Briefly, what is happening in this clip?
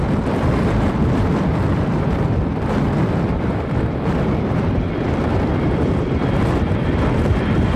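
Lufthansa Airbus A380's Rolls-Royce Trent 900 jet engines running on the ground, mixed with heavy storm wind buffeting the microphone.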